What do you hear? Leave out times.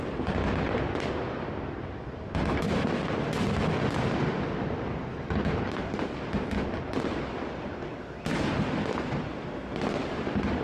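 Aerial fireworks shells bursting in quick succession: many sharp bangs, some in rapid clusters, with echoing rumble between them.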